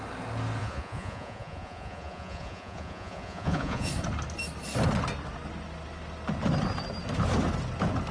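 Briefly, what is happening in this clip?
Mack LR garbage truck approaching and pulling up, its diesel engine running, with air-brake hisses.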